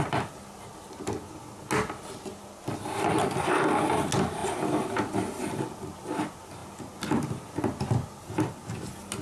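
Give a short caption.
K'nex plastic rods and connectors clicking and snapping together as the pieces are fitted. Scattered sharp clicks.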